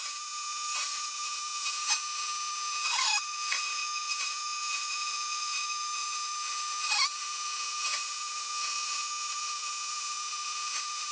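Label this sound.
hand tools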